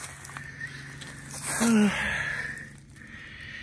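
A man's breathy 'uh' about halfway through, inside a brief rush of hiss that swells and fades, over a faint steady low hum.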